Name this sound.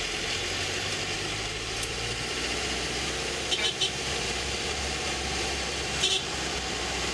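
bus engine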